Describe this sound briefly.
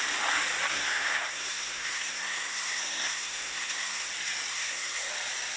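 Pressure washer spraying water onto porcelain patio slabs, a loud steady hiss.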